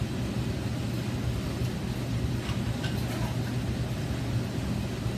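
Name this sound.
metal vise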